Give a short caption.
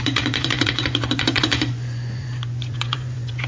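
Fast typing on a budget 60% mechanical keyboard with Otemu Red linear switches, foam-modded inside the case: three runs of rapid keystrokes, with a few scattered keypresses in the pauses between them.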